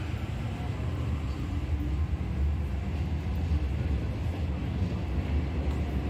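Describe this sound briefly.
Paris Metro MF67 train pulling out of the station alongside the platform.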